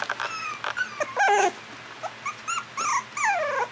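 Miniature American Eskimo puppy whimpering: a string of short, high cries, several sliding down in pitch, the loudest about one and a half seconds in. Soft clicks of mouthing and chewing come in the first second.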